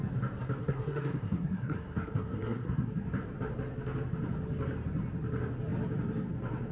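Steady, loud drone of motor traffic and engines running underneath, a dense city street din with no clear single event.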